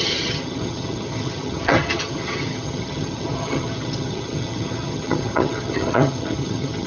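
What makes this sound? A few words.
rice pouring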